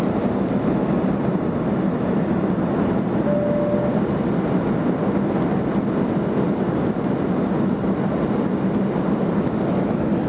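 Airliner cabin noise heard from a window seat: the steady rush of the engines and airflow. A short steady tone sounds briefly about three and a half seconds in.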